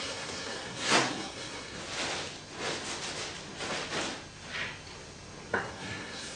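Scattered rustling and scraping noises, a handful of short brushes of sound, the strongest about a second in, with a sharper one just before the end.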